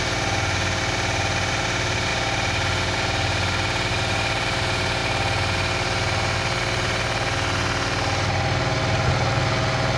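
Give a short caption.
Small bench belt sander running steadily while a steel knife blank, cut from an old concrete-cutting saw blade, is ground freehand against the belt to put an edge on it.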